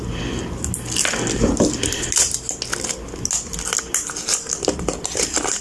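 Thin plastic wrapping on a Flush Force toy toilet crinkling and tearing as it is pulled off by hand. Irregular soft crackles, with a few sharper snaps.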